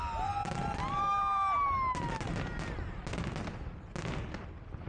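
Fireworks display: shells bursting in a quick, irregular series of sharp bangs over a steady low rumble. Spectators' voices call out over the bangs.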